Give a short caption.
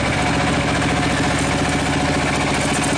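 Band sawmill running with a steady machine hum as its band blade cuts a teak log.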